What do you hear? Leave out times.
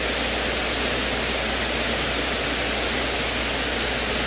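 Steady static hiss from the recording's audio line, unchanging throughout, with no voices or other sounds standing out above it.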